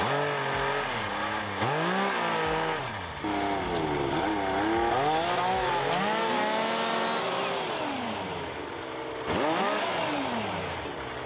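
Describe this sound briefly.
Snowmobile engine revving up and down repeatedly.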